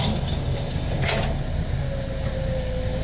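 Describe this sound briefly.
Kobelco hydraulic excavator's diesel engine running with a steady low rumble.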